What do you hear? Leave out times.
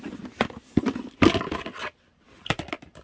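Handling noise of small toy figures and their plastic storage case: scattered light clicks and knocks.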